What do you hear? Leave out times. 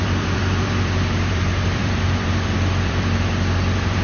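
Kubota KX71-3 mini excavator's diesel engine running steadily.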